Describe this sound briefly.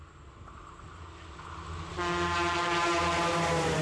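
An electric locomotive hauling a Talgo train passes at speed.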